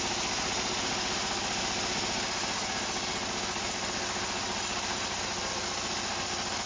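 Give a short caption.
Sawmill band saw machine and its engine running steadily, with a hiss that changes character several times.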